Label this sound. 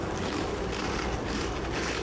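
chewing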